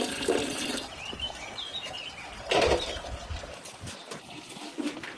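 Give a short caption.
Water pouring from a pipe spout onto chopped green beans in a metal colander and bowl, with a few sharp knocks.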